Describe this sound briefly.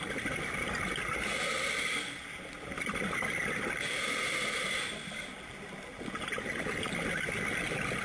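Scuba divers' regulator breathing and exhaled bubbles heard underwater through a sealed camera housing: a steady muffled rushing and gurgling.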